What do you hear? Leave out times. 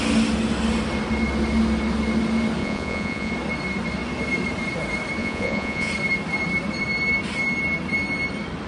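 Seoul Metro Line 1 rheostatic-control electric train running past.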